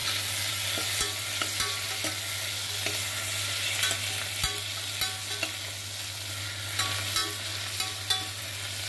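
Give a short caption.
Sliced onions frying in oil in a stainless steel pressure cooker, with a steel ladle knocking against the pot a few times.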